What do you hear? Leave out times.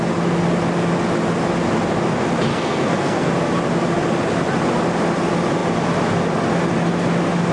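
Processing-plant machinery, pumps and motors, running with a steady hum over a constant rushing noise.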